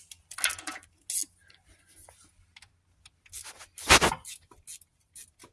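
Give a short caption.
Light metallic clicks and scrapes of a screwdriver and engine parts being handled at the timing end of an engine.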